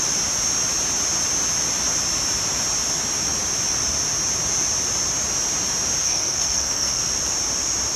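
Forest insects, cicadas or crickets, keeping up a steady high-pitched drone that does not change or break.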